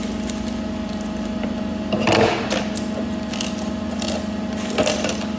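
Scissors and small plastic Lego parts bags handled on a wooden table: a sharp clatter about two seconds in and a smaller one near the end, over a steady low hum.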